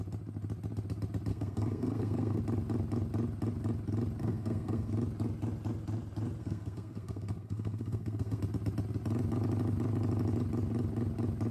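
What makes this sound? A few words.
motorcycle engine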